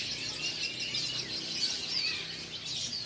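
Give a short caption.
Many caged songbirds chirping and singing at once, a dense mix of short, high, overlapping calls and trills.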